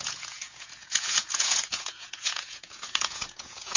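Plastic wrapping and glossy paper crinkling and rustling as a kit's contents are handled and lifted out of a box, in irregular bursts that are loudest a little after a second in.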